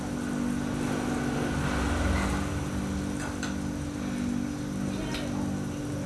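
Pot of pork rib soup at a rolling boil on the stove, bubbling over a steady low hum, with a few faint clicks near the end.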